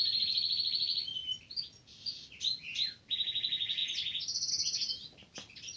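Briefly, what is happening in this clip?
European goldfinch singing: rapid high twittering throughout.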